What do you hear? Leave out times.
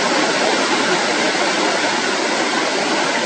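Stream water rushing over rocks in small rapids: a steady splashing roar.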